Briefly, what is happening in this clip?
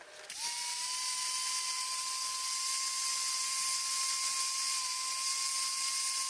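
Hand-sawing steel plate held in a vise, played back sped up so the saw strokes blur into a high-pitched hiss, broken by knocks and short pauses.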